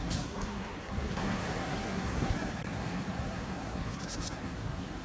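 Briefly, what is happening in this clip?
Road traffic: vehicle engines running as they pass along the street.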